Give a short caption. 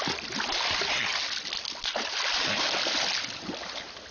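A dog thrashing in pool water as it lunges at a pool-cleaning pole, making a quick run of splashes and sloshing.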